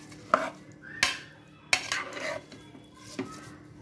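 Steel spoon stirring rice and vegetables in a steel pressure cooker, scraping along the pot and clinking sharply against it three times in the first two seconds, then once more, softer, later on.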